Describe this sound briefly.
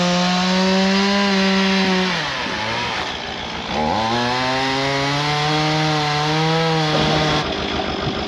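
Two-stroke chainsaw running at idle.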